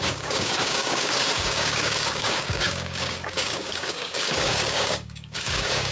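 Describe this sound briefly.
Tissue paper rustling and crinkling as a shoe is taken out of its wrapping in a cardboard shoebox, with a few soft knocks.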